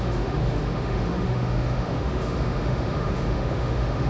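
Steady low rumble and hum of a Metra commuter train heard from on board, with a faint steady tone above it.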